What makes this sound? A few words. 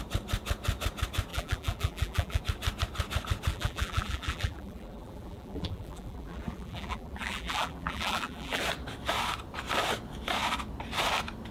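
sieve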